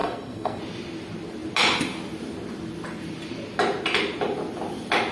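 Screwdriver and metal fittings of a ceiling fan clicking and knocking as the blade screws are tightened and the fan is handled. The sharpest knock comes about one and a half seconds in, and a quick cluster of clicks follows a couple of seconds later.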